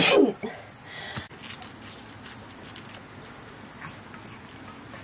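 A brief loud falling cry at the very start, then light, irregular snicks of a curved sickle blade slicing a handful of greens and fern fiddleheads.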